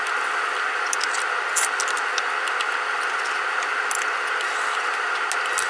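Handling at a potter's wheel: light clicks and taps over a steady hiss, then one sharp knock a little over four and a half seconds in.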